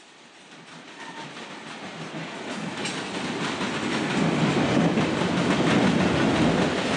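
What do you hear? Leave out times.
Freight cars (covered hoppers and tank cars) rolling past at close range: a steady low rumble with the clickety-clack of wheels over rail joints.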